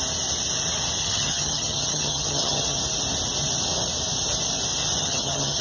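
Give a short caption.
Iwata Supernova gravity-feed spray gun spraying clear coat onto a car body: a steady hiss of compressed air through the gun.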